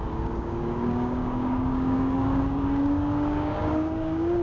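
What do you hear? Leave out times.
Audi B5 RS4's 2.7-litre twin-turbo V6, heard from inside the car, pulling hard under boost on track.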